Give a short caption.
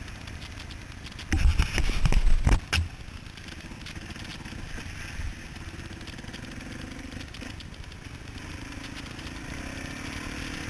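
Dirt bike engine running along a rough trail, heard from a camera mounted on the bike.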